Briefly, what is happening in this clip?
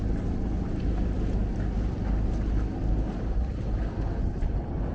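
Steady low rumble of outdoor street ambience, with a faint hum and a few scattered light clicks.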